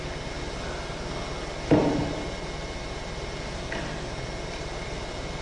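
Steady low hum and hiss of room tone. It is broken once, about one and a half seconds in, by a short loud sound, and there is a faint click near the end.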